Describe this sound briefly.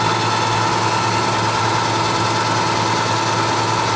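Vertical milling machine with an end mill cutting a flat along a round metal bar, a steady machining drone with a high tone over a low hum.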